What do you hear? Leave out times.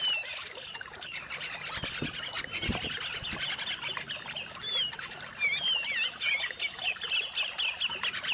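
Looped bird-lure recording of grey-cheeked bulbul (cucak jenggot) calls: a dense, rapid run of harsh chattering and chirping notes.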